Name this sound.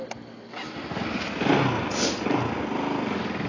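motorcycle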